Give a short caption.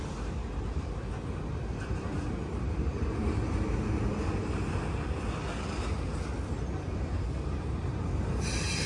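Double-stack intermodal well cars rolling past: a steady rumble of steel wheels on rail.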